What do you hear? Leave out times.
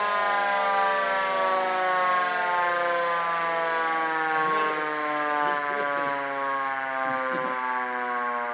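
Two small electric motor sirens, an Elektror and an Auer S2a, give a short wail-up together.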